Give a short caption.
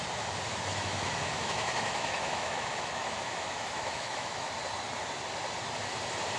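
Express train hauled by a WAP-7 electric locomotive passing at speed.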